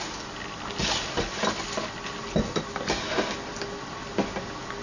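Shredded plastic Easter grass being handled and dropped into a glass jar: light crinkles and rustles with a scattering of small ticks at irregular moments.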